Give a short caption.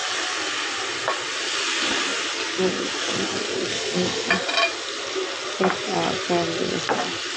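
Canned tuna and tomato-onion masala frying in oil in a pan, sizzling steadily, while a plastic spatula stirs and knocks against the pan in scattered sharp clicks.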